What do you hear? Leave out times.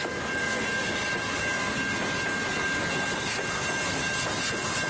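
A train running past on the rails.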